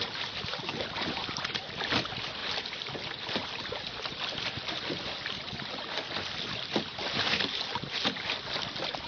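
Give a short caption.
Water rushing and splashing against the bow of a canoe moving through choppy sea: a steady wash with many irregular small splashes, plus wind buffeting the microphone.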